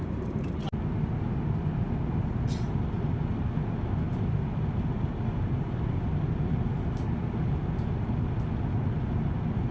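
Steady low rumble of an Airbus A350-1000 passenger cabin in cruise: engine and airflow noise, with a few faint clicks.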